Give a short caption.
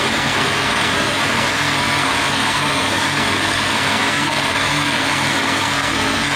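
A few clinks and knocks as sugar is tipped into a blender jar from a cup.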